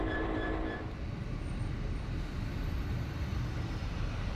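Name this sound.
diesel train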